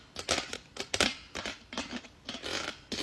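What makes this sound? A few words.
wok strainer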